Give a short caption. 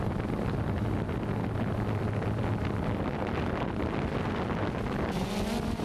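Quadcopter drone's electric motors and propellers humming steadily, heard from the onboard camera's microphone with wind noise over it.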